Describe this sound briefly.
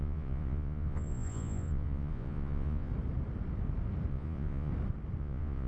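Steady rush of wind and airflow noise picked up by the onboard action camera of a radio-controlled FPV plane in flight.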